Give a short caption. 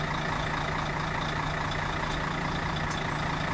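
Container gantry crane at work: a steady machine hum.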